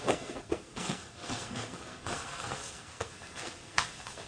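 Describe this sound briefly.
Cardboard boxes being handled: a small box scraped out of a larger shipping box and turned over, with faint rustles and scattered light taps and scuffs.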